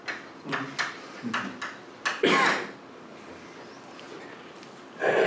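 Chalk tapping and scraping on a blackboard in a run of quick short strokes as a word is written, then a sudden loud burst of laughter about two and a half seconds in and a shorter one near the end.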